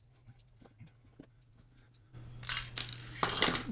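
A few faint ticks of a small driver turning out a knife screw, then a few sharp metallic clinks and clicks from about two and a half seconds in, as the metal handle scale of a folding knife is lifted off its frame and handled.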